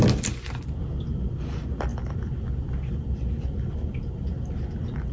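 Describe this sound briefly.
Paper towel crinkling as it is folded and pleated by hand.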